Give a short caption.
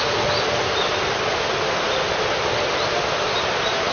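Waterfall running high after the previous day's rain, a steady even rush of water.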